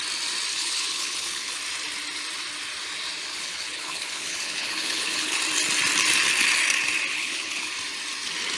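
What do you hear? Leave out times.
Battery-powered toy trains running on plastic track: a steady small-motor whir with wheel clatter, growing louder several times as a train passes close.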